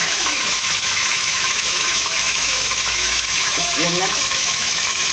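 Batter-coated egg chop frying in hot oil in a wok: a steady sizzle of bubbling oil.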